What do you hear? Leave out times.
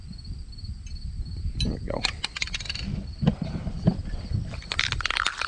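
Handling and rustling noise with a few light metal clinks as a steel engine bracket is hung on a wire on a tree branch. Insects chirp steadily in the background.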